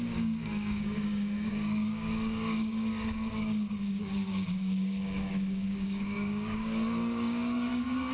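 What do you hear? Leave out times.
2005 Suzuki GSX-R600 inline-four racing engine under way on track, heard from on board.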